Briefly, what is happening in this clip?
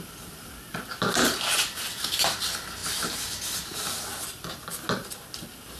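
Paper being handled and folded by hand along scored edges: a few short, sharp rustles and crackles.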